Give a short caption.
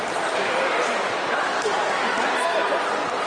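Gloved punches and kicks smacking onto focus mitts during pad work: several sharp slaps at irregular intervals.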